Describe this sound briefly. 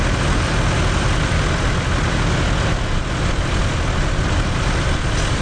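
Tractor diesel engines running steadily as the tractors pull mounted ploughs through the field.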